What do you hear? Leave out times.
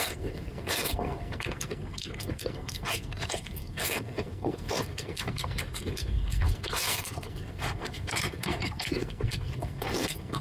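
Chopsticks clicking and scraping against ceramic plates and a bowl as food is gathered and laid onto a thin wrapper, mixed with soft tearing and crinkling handling noises.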